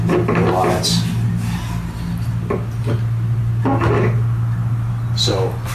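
A long Stanley spirit level being shifted and set down on old wooden floorboards: several separate knocks and scrapes of the level against the wood, over a steady low hum.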